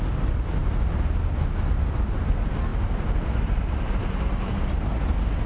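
Steady city street traffic noise from cars driving past, mixed with a low rumble of wind on the microphone.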